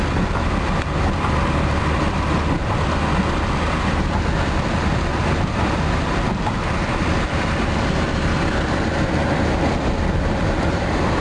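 Transit van's engine and road noise heard from inside the cab while driving at a steady speed: a constant low drone under an even rush of tyre and wind noise.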